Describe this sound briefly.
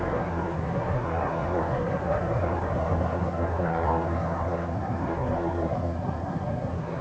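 Boeing 787's GE jet engines running at taxi idle as the airliner rolls slowly along the runway.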